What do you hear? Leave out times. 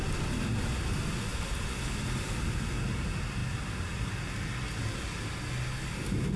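A deep low rumble over a faint steady hiss.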